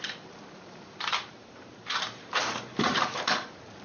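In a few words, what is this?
plastic packaging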